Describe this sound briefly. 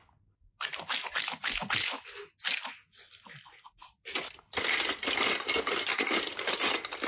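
Hollow clear plastic capsules and small plastic toys clattering and clicking as a hand rummages through a bin of them.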